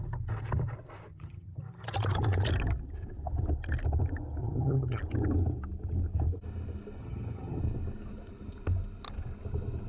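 Sea water sloshing and splashing against an action camera at the surface, with a low rumble. About two-thirds of the way in the camera goes under, and the sound turns to a muffled underwater wash with a steady hum of several tones.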